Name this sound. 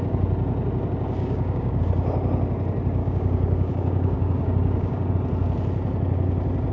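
motorcycle engine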